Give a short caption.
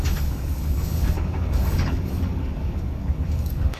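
Road and engine noise inside a moving car's cabin.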